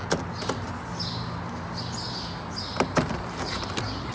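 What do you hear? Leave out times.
Plastic clips clicking and the trim rattling as the black plastic grille cover over the Porsche 911 (991.2) engine compartment is pried and lifted free: scattered sharp clicks.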